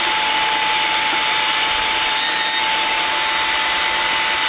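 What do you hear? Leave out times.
Electric sander running steadily with a constant whine while sanding down a beech spline strip that fits too tightly in its groove.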